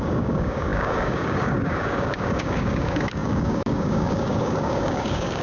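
Skateboard wheels rolling over rough asphalt in a steady rumble, with a few light clicks from the board, and wind on the microphone. The sound cuts off suddenly near the end.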